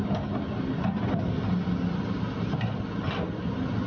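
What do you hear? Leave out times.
Hitachi hydraulic excavator's diesel engine running steadily while it loads fill dirt into a dump truck.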